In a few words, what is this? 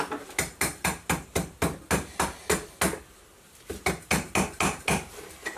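packing box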